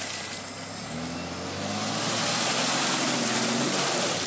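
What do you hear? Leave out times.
Ford Escape engine revving as the SUV tries to pull itself out of deep mud, its wheels churning in the ruts.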